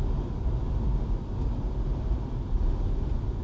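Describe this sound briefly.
A car driving at moderate speed, heard from inside the cabin: a steady low rumble of engine and tyres on the road, with a few faint ticks.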